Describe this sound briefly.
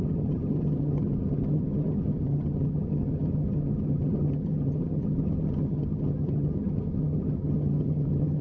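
Airbus A320 jet engines heard in the cabin from a window seat beside the wing as the plane rolls along the runway.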